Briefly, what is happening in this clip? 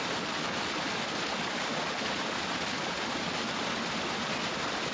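Small waterfall in a rocky mountain stream, water pouring through a narrow chute between boulders: a steady, loud rushing, heard from right beside it.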